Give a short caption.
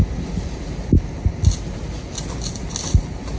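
A handful of dull thumps and light knocks: a cardboard box of instant mashed potato flakes is handled and tipped over a pot of hot water.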